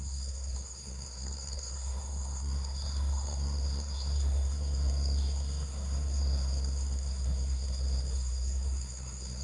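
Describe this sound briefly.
Chorus of insects trilling.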